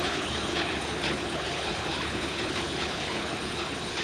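Parked jet airliner running on the ramp: a steady drone with a constant high whine over it, and faint voices.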